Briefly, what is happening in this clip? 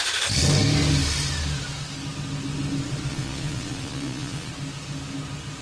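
Toyota 4.7-litre V8 in a 2002 Tundra on its first start through a new MBRP 3-inch resonator-back exhaust, heard at the tailpipe.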